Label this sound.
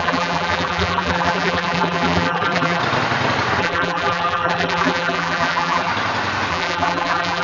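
motorcycle engine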